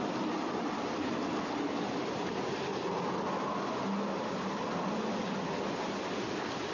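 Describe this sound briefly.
Steady rush of running water in a fish-rearing tank, an even hiss with no breaks.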